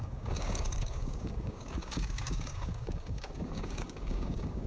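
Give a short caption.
Downhill mountain bike ridden fast down a dirt forest trail: tyres crunching over dirt and roots and the bike clattering over bumps, over a steady low rumble of wind on the helmet camera's microphone.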